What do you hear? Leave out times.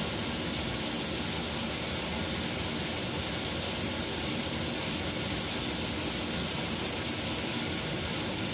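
KitchenAid Superba KAWS850LT1 top-load washer filling: water pours steadily from the fill inlet into the tub onto a full load of clothes, a constant even rush.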